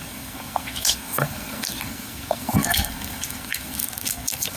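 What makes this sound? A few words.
foil wrapper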